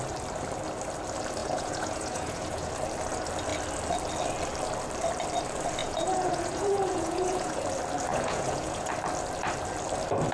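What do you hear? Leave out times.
Oxtail stew in tomato sauce simmering in a frying pan, the sauce bubbling.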